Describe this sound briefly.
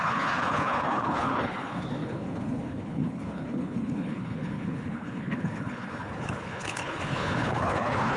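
Cars passing on the road, each one a swell of tyre and engine noise that rises and fades.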